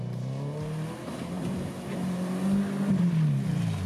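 Subaru Outback engine revving hard while driving through deep mud, its pitch climbing in the first second and dropping near the end, with the tyres churning through the mud.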